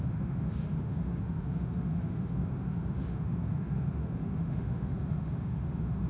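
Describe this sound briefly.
Steady low rumble of engine and airflow noise heard inside the cabin of an Airbus A330 on approach to landing, flaps extended. A few faint clicks come through now and then.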